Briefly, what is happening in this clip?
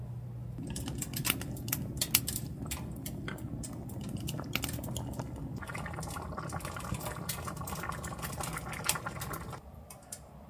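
Utensils clinking and tapping against a stainless steel pot and dishes.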